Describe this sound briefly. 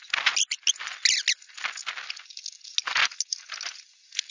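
A spanner loosening the bolts that hold a motorcycle's seat and body panels, giving repeated squeaking, scraping strokes.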